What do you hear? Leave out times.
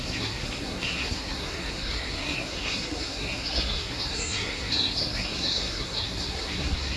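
Small birds chirping in short, scattered calls over a steady low rumble of background noise.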